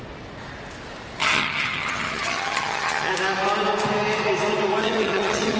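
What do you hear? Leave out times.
A quiet indoor speed-skating hall.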